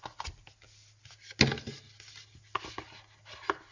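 A boxed deck of oracle cards handled on a cloth-covered table: cards and cardboard box tapped and pressed together, with scattered light taps and clicks. The loudest sound is a single thump about one and a half seconds in. A faint steady low hum runs underneath.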